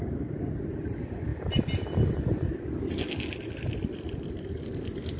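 A spinning reel is cranked briefly about three seconds in, giving a quick run of rapid clicks. Under it runs a steady low rumble of wind on the microphone.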